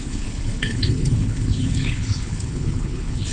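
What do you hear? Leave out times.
A few faint clicks and clinks as grilled skewers are lifted off the grill grate, over a low steady background rumble.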